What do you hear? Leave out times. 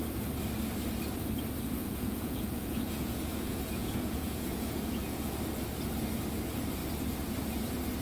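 Threshing machine running steadily while threshing pearl millet: a loud, continuous mechanical drone that does not change.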